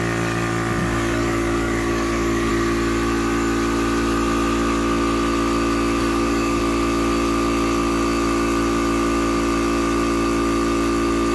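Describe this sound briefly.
Yong Heng 300-bar electric high-pressure PCP air compressor running steadily, pumping an air rifle's air cylinder from 200 up toward 250 bar.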